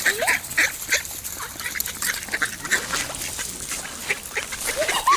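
A flock of mallard ducks quacking close by, a quick, busy run of short calls as they crowd in for food, with a brief high rising call near the end.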